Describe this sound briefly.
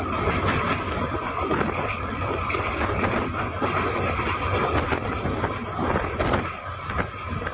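Passenger train running at speed, heard from an open coach window: a steady rumble of the coaches with a constant clatter of wheels on the track, easing briefly a few times.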